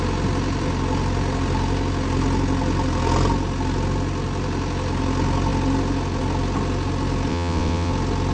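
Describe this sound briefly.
JCB 3DX backhoe loader's diesel engine running steadily as the backhoe digs and swings.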